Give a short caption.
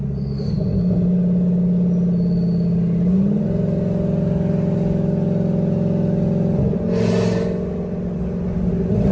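Loud truck engine drone heard from inside the cab while driving, its note stepping up and down several times as it pulls away and settles. The occupants call it too loud.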